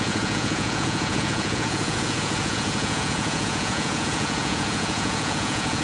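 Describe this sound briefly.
Band sawmill running steadily, its blade sawing lengthwise through a large teak log.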